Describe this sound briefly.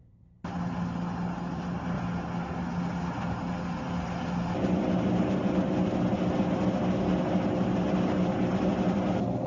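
Diesel engines of farm machinery, a Fendt tractor and a John Deere 2066 combine harvester, running steadily with a deep, even hum.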